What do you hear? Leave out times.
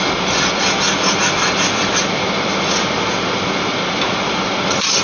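Steady machine-room hum.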